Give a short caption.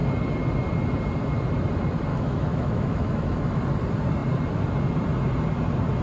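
Steady rushing drone of airliner cabin noise, from the engines and the air around the plane.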